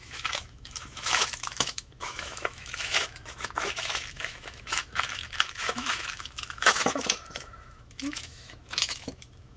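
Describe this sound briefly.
Thin plastic packaging crinkling and rustling as it is handled, in many short irregular bursts.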